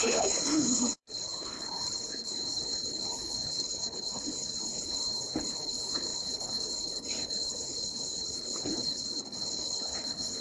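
Steady, high-pitched chorus of crickets, unbroken apart from a momentary dropout about a second in.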